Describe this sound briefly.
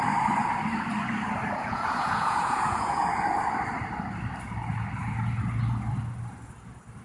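A road vehicle passing by.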